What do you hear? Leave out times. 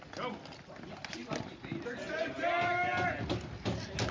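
Dek hockey play: sticks clacking on a plastic ball and on the tiled court.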